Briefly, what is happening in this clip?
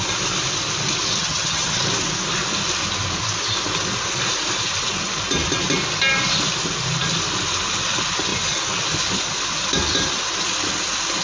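Chicken korma masala and chicken sizzling as they fry in a pot and are stirred.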